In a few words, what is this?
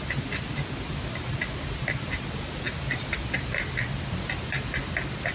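marker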